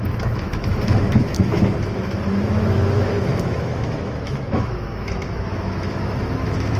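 Bus engine running steadily under way, heard from inside the cab, a constant low drone with scattered light clicks and rattles.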